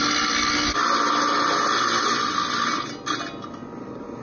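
Small electric tile saw with a diamond blade cutting through a geode: a loud, high grinding hiss that stops about three seconds in as the stone comes off the blade, leaving the saw running more quietly.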